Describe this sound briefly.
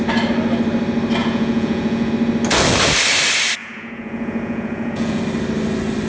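A steady mechanical hum throughout, with two short hisses of compressed air.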